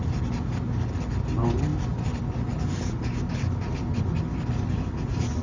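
Marker pen writing on a paper flip chart: a run of short, quick, faint strokes.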